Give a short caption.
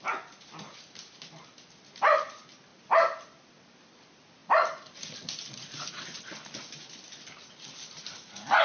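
Shetland sheepdogs barking: about a dozen short, sharp barks, many coming in quick pairs.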